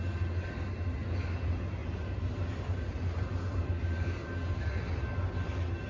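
Intermodal freight train rolling past, its container and trailer cars giving a steady low rumble on the rails.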